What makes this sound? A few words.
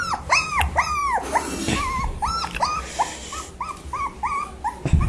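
puppy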